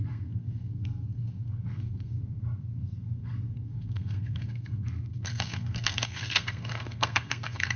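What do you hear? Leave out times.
A chocolate bar's foil inner wrap and paper outer wrapper crinkling and tearing as they are peeled open.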